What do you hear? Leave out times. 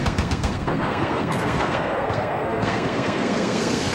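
Dense, rapid gunfire.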